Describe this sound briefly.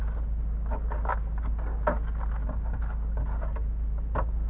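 Irregular small crackles and clicks as dried termite mud leads on brickwork are picked and broken open by a gloved hand, over a steady low hum.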